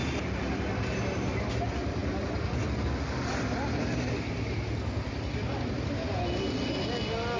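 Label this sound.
traffic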